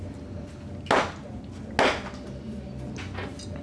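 Two sharp clicks about a second apart as a man swallows a pound coin, the fourth in a row.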